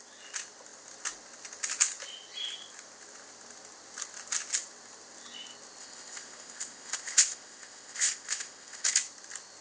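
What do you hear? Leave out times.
Plastic 3x3 Rubik's cube being turned by hand: sharp clicks and clacks of the layers snapping round, coming in irregular quick bursts with short pauses between.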